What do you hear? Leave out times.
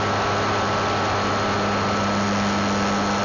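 Model aircraft's motor and propeller running steadily at constant throttle, picked up very close by the onboard camera: a loud drone with a thin high whine over it.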